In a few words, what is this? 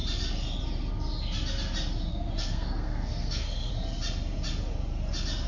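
bird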